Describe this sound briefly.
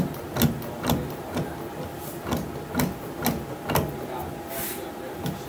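Baseball bat being worked by hand through a bat rolling machine's rollers.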